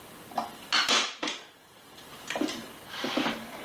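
Staple gun firing staples through nylon webbing into a wooden canoe-seat frame: two sharp snaps about a second in. Then comes a softer rustle and knocking as the webbed frame is handled.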